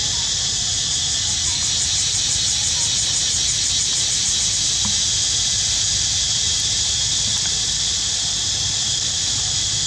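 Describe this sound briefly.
Steady, high-pitched chorus of insects with a fine rapid pulse, swelling a little at times, over a low rumble.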